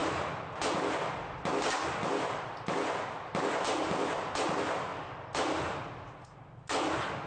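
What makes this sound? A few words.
gunshot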